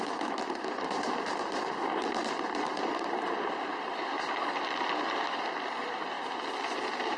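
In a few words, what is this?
fireworks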